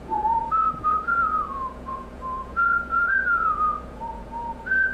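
A person whistling a slow tune: a single line of held notes that rise and fall in short phrases.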